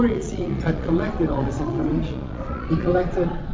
Bildmuseet. Umeå.
Passing artist talk/tour